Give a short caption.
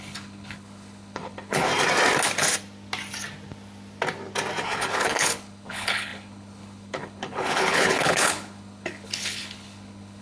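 Swiss franc coins set one at a time on a 3D-printed coin sorter.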